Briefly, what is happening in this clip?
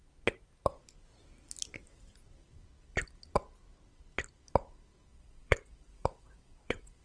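Slow ASMR mouth sounds very close to a microphone.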